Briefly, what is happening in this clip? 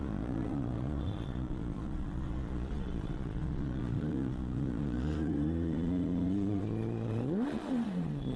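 Benelli 600i's 600 cc inline-four engine running at low road speed.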